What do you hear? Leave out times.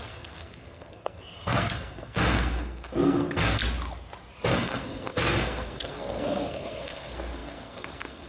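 Close-up wet chewing and lip smacks while eating rice and curry by hand, with scattered clicks and soft thumps.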